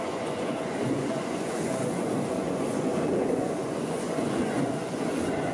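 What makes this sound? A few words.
train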